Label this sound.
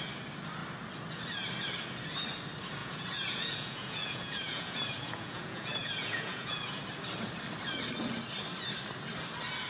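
animal calls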